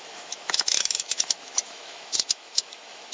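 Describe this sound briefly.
Metal handcuffs clicking and rattling as they are ratcheted closed on a person's wrists behind her back.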